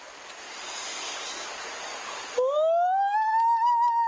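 A steady hiss builds for about two and a half seconds, then a man lets out one long, loud yell that rises in pitch and holds high.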